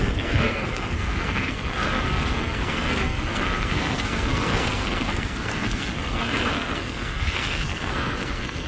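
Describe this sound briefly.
Wind rushing over the microphone with the steady rumble of an electric mountain bike's tyres rolling over a gravel trail.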